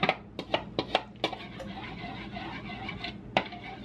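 A spoon stirring melted butter and grated garlic in a bowl, clinking and scraping against its sides. A quick run of clinks comes in the first second and a half, then softer scraping with an occasional clink, one sharper clink near the end.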